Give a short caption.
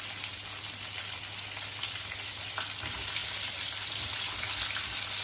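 Hot oil sizzling in a frying pan as sliced, boiled fara (stuffed wheat-dough dumplings) and cumin seeds fry, with a steel spatula clicking and scraping against the pan as they are stirred.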